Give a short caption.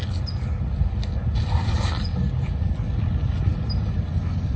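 Range Rover Sport (L320) engine running low and steady as the SUV crawls over rocks and ruts, getting a little louder in the later part.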